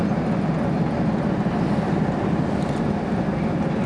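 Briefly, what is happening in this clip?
Mobile cranes' heavy diesel engines running steadily under load while lifting a tram, a constant low drone.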